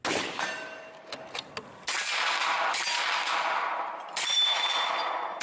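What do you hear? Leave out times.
Gunshots.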